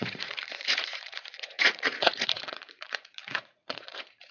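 Foil Pokémon card booster pack wrapper crinkling, with trading cards being handled; a run of irregular crinkles and crackles.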